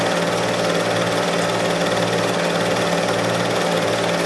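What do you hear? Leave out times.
Steady mechanical hum with a regular low pulsing, the running noise of a film projector playing back silent footage.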